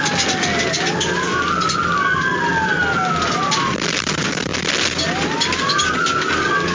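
Police car sirens on a slow wail: two tones rise and fall about every couple of seconds, one climbing as the other drops, over a steady low engine and road hum from the car in the pursuit.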